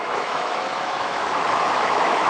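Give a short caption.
Car engine and road noise from inside the cabin, sped up fourfold so the drone sits high with little bass.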